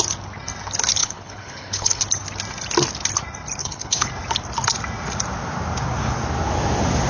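A fishing rod and spinning reel being handled, giving scattered light clicks and taps. A steady rushing noise grows louder in the last few seconds.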